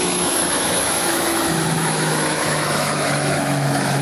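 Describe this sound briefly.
Turbocharged diesel semi truck running flat out under load on a pulling track, its engine note steady and growing louder as it comes closer.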